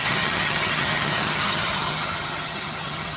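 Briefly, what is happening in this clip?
Bambu Lab 3D printer running a multicolor print.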